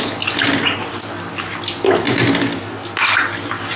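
Hands rubbing eggplants and drumsticks in a metal bowl of water: irregular sloshes and splashes, the loudest a little after three seconds in.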